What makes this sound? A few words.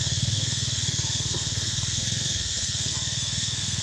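ambience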